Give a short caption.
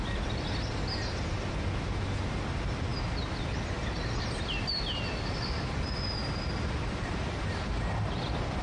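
Outdoor park ambience.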